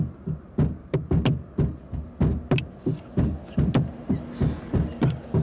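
Finger snaps and hand taps in quick, uneven succession, about three a second.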